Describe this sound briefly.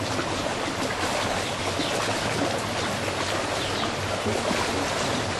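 Small waves lapping at the lake's edge, a steady, fine splashing and trickling of water.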